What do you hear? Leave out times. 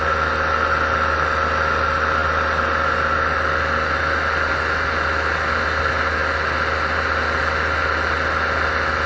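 Paramotor engine and propeller running steadily at cruise power in level flight: an even, unchanging drone with a high whine over a low hum.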